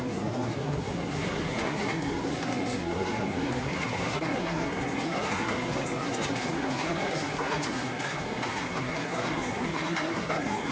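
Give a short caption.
Erzberg iron mine's tour train running through a rock tunnel, heard from aboard: a steady rumble of wheels on the rails with clicks from the rail joints.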